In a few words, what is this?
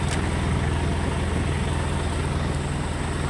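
truck engine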